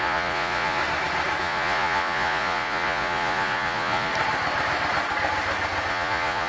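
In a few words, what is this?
motorcycle engine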